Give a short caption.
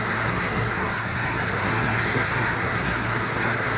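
Steady running noise inside a moving Kinki Sharyo light rail vehicle: an even rumble and rush from the wheels on the rails and the running gear.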